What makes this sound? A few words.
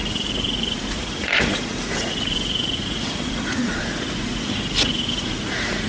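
livestock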